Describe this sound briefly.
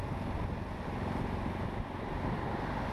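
Yamaha XT660Z Ténéré's single-cylinder engine running steadily amid traffic noise, echoing inside a road tunnel.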